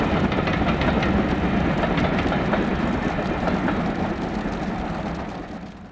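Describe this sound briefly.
Steam locomotive hauling a train of coaches past: a loud, steady rush of exhaust and rolling wheels.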